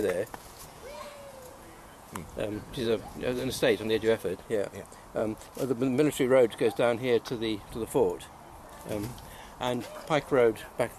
Efford Walk Two: About track by subway - About track by subway
Plymouth, UK, 24 September 2010